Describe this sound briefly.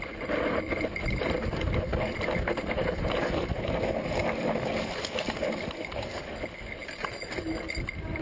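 Mountain bike descending a dry, loose dirt trail: knobby tyres rolling over dirt and stones with the bike rattling over bumps, under a rush of wind on the action camera's microphone.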